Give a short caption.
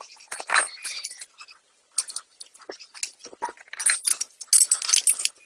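Irregular metallic clicks and clinks of open-end spanners working the bolts on an angle grinder's head, with a loose saw chain rattling as it is handled.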